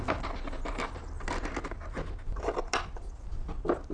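Hands handling wooden parts on a drill press table: scattered light clicks, taps and rustles, with one sharper click about three seconds in.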